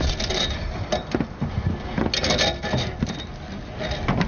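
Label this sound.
footsteps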